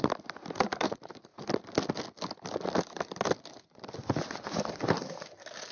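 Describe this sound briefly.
Clear plastic packaging bag crinkling and rustling as it is handled, an irregular, unbroken run of crackles.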